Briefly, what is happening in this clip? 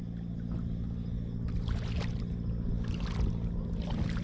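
Shallow sea water lapping and splashing in short irregular bursts close to the microphone, over a steady low hum.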